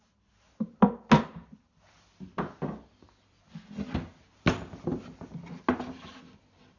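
Two sharp knocks on a wooden block, tapping a metal rosette into a plywood panel. Then the plywood box is handled and turned over, giving irregular thuds and knocks and wood rubbing on wood, with one sharp knock about two-thirds of the way through.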